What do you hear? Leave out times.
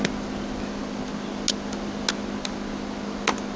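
Computer keyboard keys being typed slowly: about six sharp, irregularly spaced clicks over a faint steady hum.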